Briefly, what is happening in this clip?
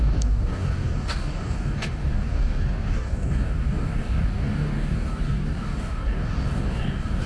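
City street ambience dominated by the steady low rumble of road traffic, with passersby talking and a few sharp clicks.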